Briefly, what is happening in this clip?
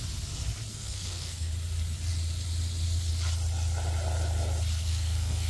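Jet of water from a garden hose spray nozzle hissing steadily as it washes beet-juice tire ballast off a steel tractor wheel rim and tire.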